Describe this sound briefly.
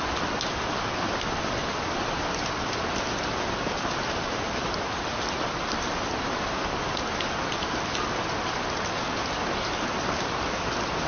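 Steady rain: an even hiss with many scattered sharp ticks of single drops on top.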